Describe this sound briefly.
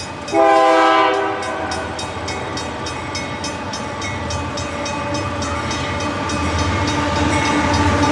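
Union Pacific diesel locomotives sounding a multi-note air horn.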